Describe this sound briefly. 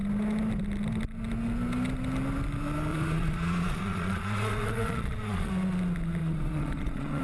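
Racing motorcycle engines at speed on a circuit.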